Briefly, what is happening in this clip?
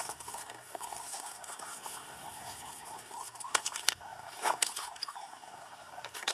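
A cloth rubbed over small wooden blocks, making a continuous squeaky scrubbing.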